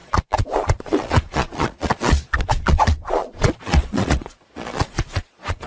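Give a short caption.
Rapid, irregular clicking and knocking of a wooden whack-a-mole style cat toy as a kitten paws and bats at it.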